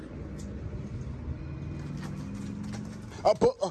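A motor vehicle's engine running nearby, a steady low note that rises slightly in pitch partway through. A man's voice comes in loudly near the end.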